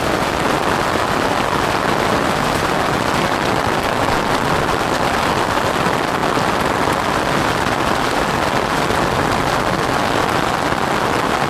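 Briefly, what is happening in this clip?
Steady rain falling on rice paddies and leafy plants, an even, unbroken hiss.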